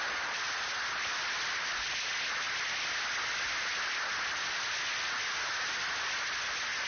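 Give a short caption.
Loud, steady wind noise buffeting the microphone of a camera mounted on a motorcycle moving at road speed, with no distinct engine note.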